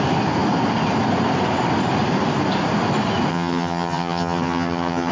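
Steady low background rumble of outdoor ambience, like distant traffic, with a couple of faint, very brief high chirps about three and four and a half seconds in.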